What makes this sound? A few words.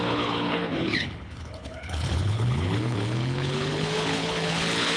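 race car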